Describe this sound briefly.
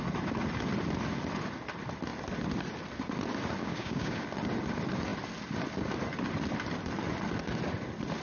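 Fireworks going off nonstop from a large fire: dense, overlapping bangs and crackling that never let up.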